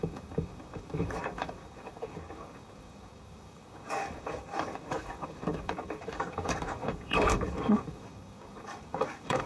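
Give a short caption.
Scattered light clicks and rustles of hands working on the opened air fryer's internal parts.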